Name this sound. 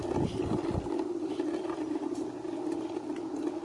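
scooter wheels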